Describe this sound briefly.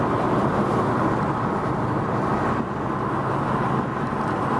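Car interior noise.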